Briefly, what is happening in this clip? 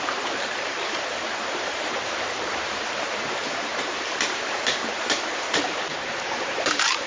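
Stream water running steadily.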